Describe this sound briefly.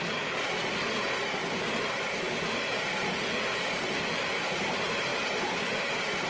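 Loaded coal hopper wagons of a long freight train rolling past: steel wheels running on the rails in a steady, even rumble and rattle, with a thin high wheel squeal held throughout.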